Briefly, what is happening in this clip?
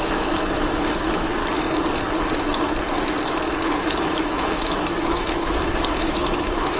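Mountain bike rolling along a paved street.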